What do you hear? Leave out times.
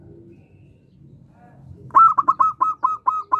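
Zebra dove singing.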